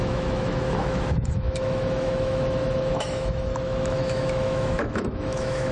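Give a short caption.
Steady machine noise with a constant hum, and a few clicks as crimping pliers squeeze blue insulated wire connectors onto wire ends.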